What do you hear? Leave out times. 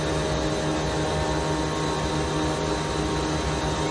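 Steady drone of factory machinery, with several steady hum tones, from an HDPE geomembrane production line running in a large hall. It grows slightly louder over the span.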